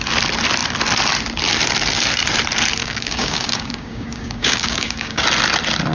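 Plastic foil blind-bag wrapper of a Hot Wheels Mystery Model being crumpled and crinkled in the hands: a dense run of irregular crackles, easing off briefly around three and a half seconds in.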